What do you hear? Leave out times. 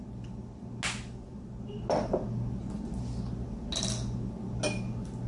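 Metal spoon clinking against a small glass bowl and bottles being set down on a wooden table: about six sharp clinks and knocks.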